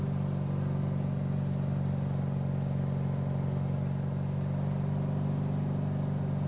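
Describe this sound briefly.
Briggs & Stratton 14 hp opposed-twin engine running steadily on a Craftsman DYT4000 lawn tractor.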